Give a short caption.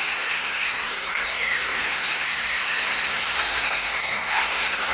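High-pitched whine of the Feng Niu FN668 flying-car quadcopter's motors and propellers in flight, its pitch repeatedly rising and falling as the throttle and attitude change.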